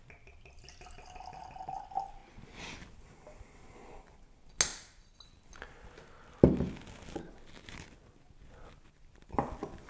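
Whisky poured from a bottle into a tasting glass, a thin trickle rising slightly in pitch as the glass fills. A sharp click follows about four and a half seconds in, then a heavier thud as the bottle is stoppered and set down on the wooden sideboard.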